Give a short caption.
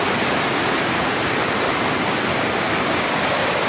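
Muddy floodwater from heavy rain rushing over rocks in river rapids: a steady, loud roar of churning water.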